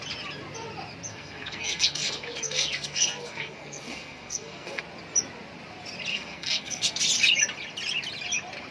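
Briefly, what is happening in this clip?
A flock of budgerigars chattering in an aviary: many quick high chirps and twitters throughout.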